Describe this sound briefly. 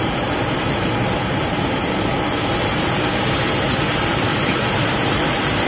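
A Hirung EL75LL CNC lathe running.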